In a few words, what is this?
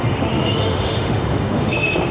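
motorbike traffic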